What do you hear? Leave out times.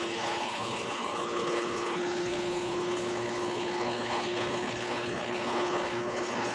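Combination woodworking machine running and cutting wood as boards are fed through its planer and saw, a steady high whine over the noise of the cut.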